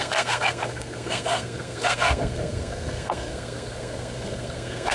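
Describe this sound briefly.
Kitchen knife slicing raw fish fillet on a wooden cutting board: short knocks and scrapes of the blade through the flesh onto the board, a few strokes at a time, with a couple of sharper clicks.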